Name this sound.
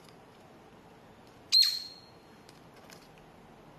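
cockatiel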